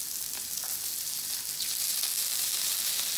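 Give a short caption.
Kingfish steak frying in olive oil on a ridged grill plate.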